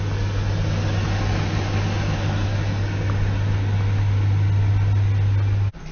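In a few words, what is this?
room hum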